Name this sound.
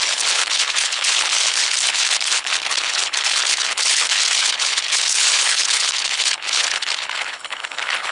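wind noise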